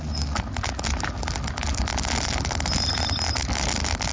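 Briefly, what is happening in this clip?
A vehicle on the move.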